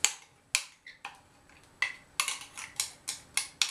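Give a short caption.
A spoon knocking and scraping inside a metal mug as thick sour cream is emptied into a bowl.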